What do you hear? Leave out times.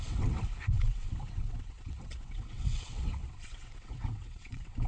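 A kayak moving down a flowing river: water rushing and lapping against the hull with a steady low rumble.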